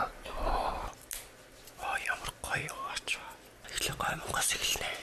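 A man whispering close to a microphone, in three short stretches with pauses between.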